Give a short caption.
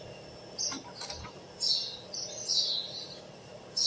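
Birds chirping.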